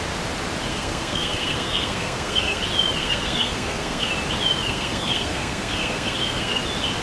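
Osprey calling: a faint run of short, whistled chirps that rise and fall, about two a second for some six seconds, over a steady hiss.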